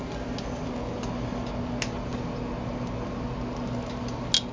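Steady frying hiss on a Blackstone flat-top griddle, with a low steady hum under it. A few sharp clicks of metal tongs come about a second in, again two seconds in, and twice near the end.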